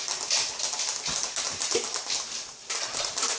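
Small plastic surprise egg being handled and prised open: a run of light plastic clicks and taps, with small rattles from the toy inside.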